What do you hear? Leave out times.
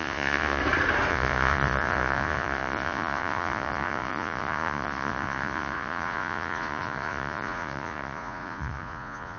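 1912 Bing O gauge clockwork locomotive running on tinplate track: a steady whir of the spring-driven motor and wheels, with a couple of sharp clicks.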